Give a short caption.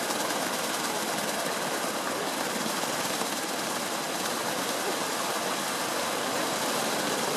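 Fountain water pouring over the rim of a raised bowl and splashing into the basin below: a steady, even rush.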